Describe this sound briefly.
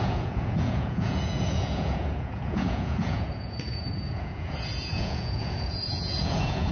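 Freight train of multilevel autorack cars rolling past, a steady low rumble of wheels on rail. High-pitched wheel squeal comes and goes several times over it.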